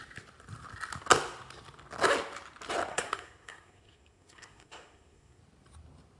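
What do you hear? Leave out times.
Hands handling small plastic and tin cases and shaking glitter, beads and sequins into a glass dish of slime.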